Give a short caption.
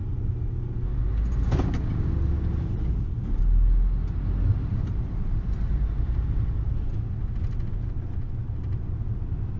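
Mercedes Actros truck heard from inside the cab while driving: a steady low drone of diesel engine and road rumble.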